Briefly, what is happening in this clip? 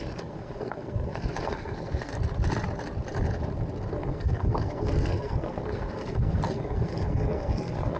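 Wind buffeting the microphone over steady road noise while riding along a paved road.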